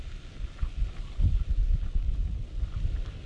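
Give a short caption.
Fresh green cowpeas sizzling as they fry and are stirred in hot oil with onion, garlic and peppers in a pan.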